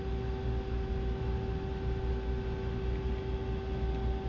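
Steady hum of running shop machinery: a constant motor or fan tone over a low rumble.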